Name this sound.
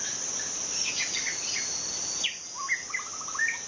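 songbird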